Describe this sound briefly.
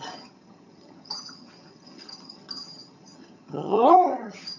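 Dogs at play: soft clicks and rustles of toys being mouthed.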